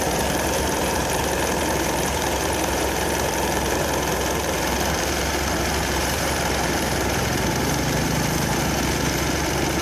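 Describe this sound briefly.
Isuzu 93 diesel engine of a homemade tracked rice-hauling tractor running steadily.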